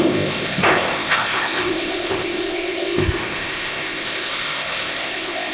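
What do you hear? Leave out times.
CNC aluminium profile bending machine running as its rollers feed and curve a flat aluminium strip.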